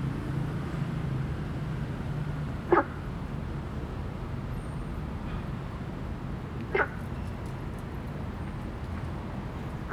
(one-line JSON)
{"title": "大學公園, Taipei City - Traffic and Frog sound", "date": "2015-07-02 20:10:00", "description": "Traffic Sound, Frog sound, in the park\nZoom H2n MS+XY", "latitude": "25.02", "longitude": "121.53", "altitude": "16", "timezone": "Asia/Taipei"}